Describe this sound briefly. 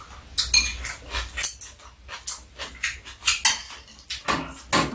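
Metal spoons and chopsticks clicking against ceramic bowls.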